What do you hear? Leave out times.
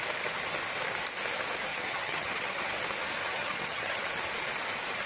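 Steady rushing noise of flowing water, even and unbroken throughout.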